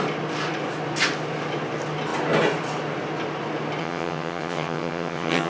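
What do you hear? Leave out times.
Scattered light knocks and clicks from a car body and chassis being handled under an engine hoist, over a steady low hum.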